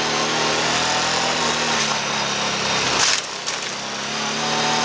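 Can-Am Renegade quad's engine running steadily under way on a rough track, with gravel and wind noise. There is a short rush of noise about three seconds in.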